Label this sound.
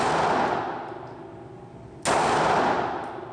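pistol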